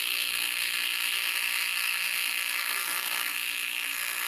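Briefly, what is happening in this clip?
AC TIG welding arc on a cast aluminum compressor housing.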